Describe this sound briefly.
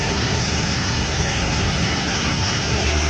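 Cummins diesel generator engine running steadily at its governed 1500 rpm under electrical load, with its turbocharger working hot.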